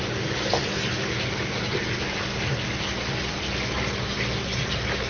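Water running steadily in a floating-raft aquaponics tank, an even rushing sound over a faint, steady low hum.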